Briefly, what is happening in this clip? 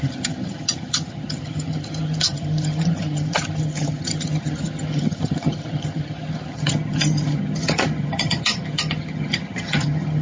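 Small metal bicycle parts clinking and tapping by hand as the fork and headset are fitted to a bare frame. It comes as scattered sharp clicks.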